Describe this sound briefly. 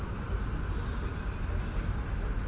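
Tour coach's diesel engine running low and steady as the bus rolls up a ferry's steel loading ramp.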